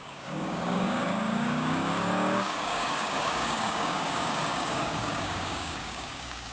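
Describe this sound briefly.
Chevrolet C5 Corvette Z06's LS6 V8, breathing through a Vararam ram-air intake, accelerating hard at full throttle.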